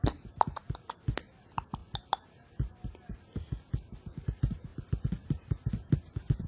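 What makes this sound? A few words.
tapping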